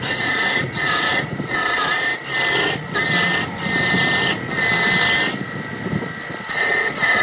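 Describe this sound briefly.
Wood lathe turning a large wooden blank while a hand-held gouge cuts into it, throwing off shavings.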